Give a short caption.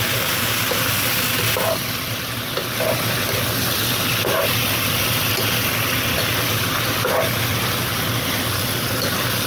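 Pasta and shredded chicken frying and sizzling in a pan.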